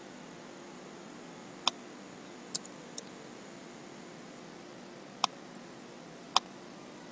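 Computer mouse clicking: a few sharp, separate clicks spread out over several seconds, over a faint steady hum.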